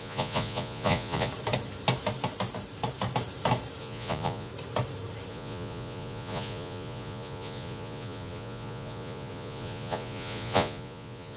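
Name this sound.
stir-frying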